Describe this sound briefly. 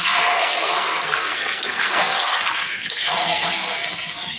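Water running and splashing steadily, as from a tap or poured water, with a few sharp clinks.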